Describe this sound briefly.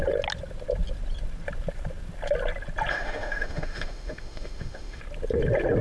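Underwater ambience picked up by a camera submerged in a swimming pool: a steady low rumble and faint hum.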